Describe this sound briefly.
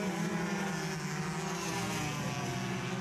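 Two-stroke Yamaha F1ZR-type race motorcycles of the 130 cc class running on the circuit, their engine notes rising and falling again and again as they rev and shift, over a steadier engine drone.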